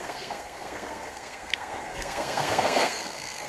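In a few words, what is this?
waves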